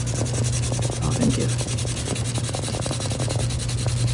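Small brass piece rubbed back and forth on 220-grit wet/dry sandpaper, a quick, even scraping rhythm of strokes, as its surface is sanded clean for soldering. A steady low hum runs underneath.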